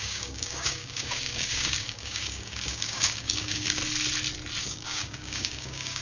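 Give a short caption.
Trading-card pack wrappers crinkling and tearing as packs of baseball cards are ripped open.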